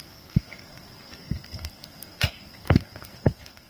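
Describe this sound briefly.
A few sharp cracks in near quiet.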